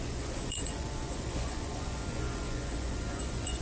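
A glass jar clinking against the rim of a glass simmering pot as lemon pieces and dried herbs are tipped out of it: one sharp, ringing clink about three-quarters of a second in and a fainter one near the end, over a low steady background.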